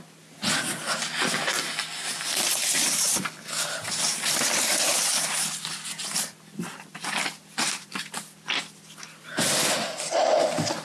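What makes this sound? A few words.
paper money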